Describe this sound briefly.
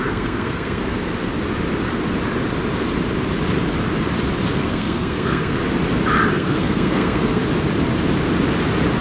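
Small woodland birds calling with short, very high chirps scattered throughout, over a steady low background rumble.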